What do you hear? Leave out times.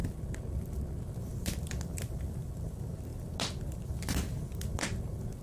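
Fireplace fire crackling.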